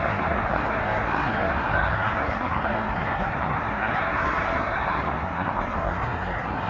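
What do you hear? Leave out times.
Steady hum of distant city traffic, an even wash of noise with no single event standing out.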